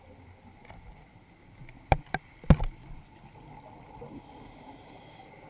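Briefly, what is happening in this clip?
Scuba diver's breathing heard underwater through the camera housing.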